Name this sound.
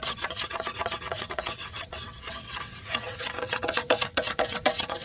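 machete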